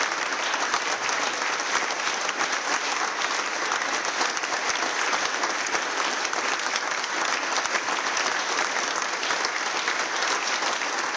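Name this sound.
applause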